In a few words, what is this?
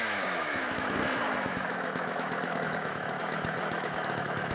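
chainsaw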